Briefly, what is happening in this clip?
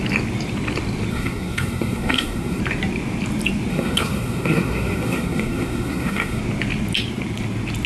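Close-miked chewing of sushi rolls: many short, wet mouth clicks and smacks scattered throughout, over a faint steady hum.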